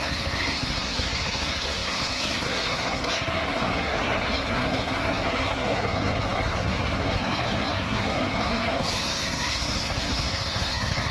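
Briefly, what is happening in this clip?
Homemade engine-driven circular sawmill running steadily while sawing teak.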